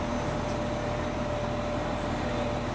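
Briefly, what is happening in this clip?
Steady low drone of an idling engine, with a constant high whine over it.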